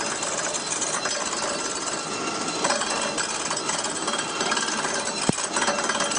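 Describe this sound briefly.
Wood lathe spinning a large wooden blank while a hand-held turning tool cuts into it: a loud, steady rattling chatter of tool on wood, made of dense rapid clicks.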